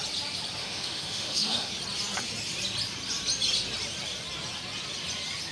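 Many caged birds chirping at once, a dense chorus of short high chirps, with people talking in the background.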